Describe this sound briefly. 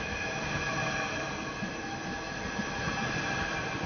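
Southeastern electric multiple unit running out along the platform.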